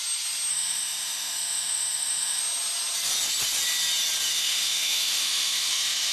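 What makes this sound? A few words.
angle grinder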